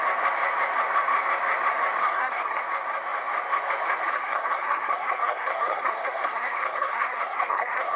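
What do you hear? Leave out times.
Simulated ALCO diesel engine sound from an HO-scale Bowser C-628 model's LokSound decoder, played through its small fitted high-bass speaker.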